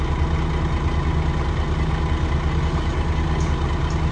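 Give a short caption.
Dennis Trident 2 double-decker bus's diesel engine running steadily at low revs, heard from inside the passenger saloon.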